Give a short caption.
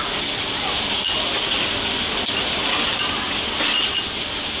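Sliced meat and a fried egg sizzling steadily on a hot iron sizzling plate, while a metal spoon stirs the meat, scraping and clinking against the plate in short clusters several times.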